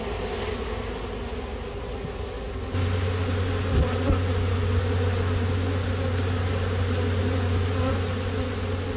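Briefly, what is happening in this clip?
A swarm of honeybees buzzing steadily, a dense, continuous hum of many bees.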